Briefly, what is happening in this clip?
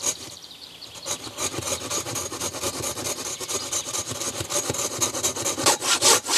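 Hand saw cutting wood in quick, even back-and-forth strokes.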